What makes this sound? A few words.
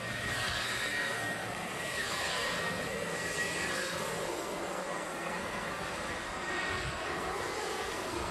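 leaf blower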